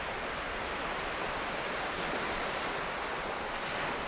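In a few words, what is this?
ocean waves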